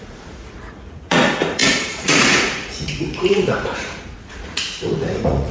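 Stainless steel dog bowl knocking on a tiled floor as it is set down: three sharp clanks about a second in, the third loudest, followed by softer knocks.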